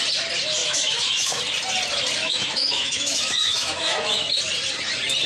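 Many caged birds chirping together in a steady chatter, with pigeons cooing and wings flapping.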